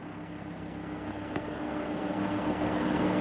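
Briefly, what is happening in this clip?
Land Rover Defender 110's engine running at low revs as it crawls over a rock step, growing louder as it comes close by.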